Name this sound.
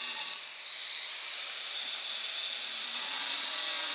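angle grinder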